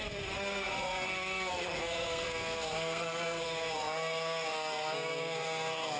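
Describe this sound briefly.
Yamaha 100cc two-stroke kart engine running at race pace, close to the microphone.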